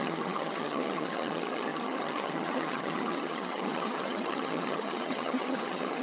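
A fast river rushing over rocks and rapids: a steady, even sound of flowing water.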